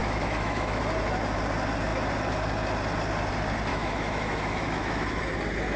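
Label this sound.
diesel engine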